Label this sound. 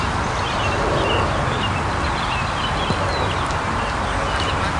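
outdoor ambience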